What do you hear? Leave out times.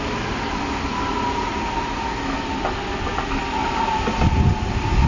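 Two coupled ICE electric high-speed train sets passing at speed.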